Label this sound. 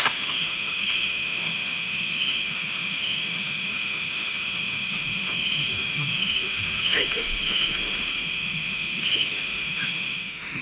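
insects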